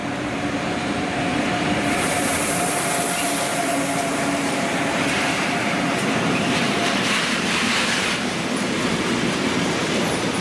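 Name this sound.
freight train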